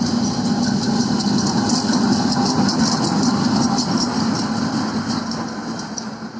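ČME3E shunting diesel locomotive passing close by, its diesel engine running steadily with rapid clicking from the wheels on the rails. The sound swells to its loudest about one and a half to three and a half seconds in, then fades as the locomotive moves away.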